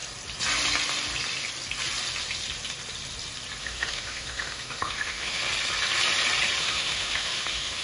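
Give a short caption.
Potato rounds frying in olive oil in a stainless steel sauté pan, a steady sizzle that swells in surges each time a potato is turned over with metal tongs.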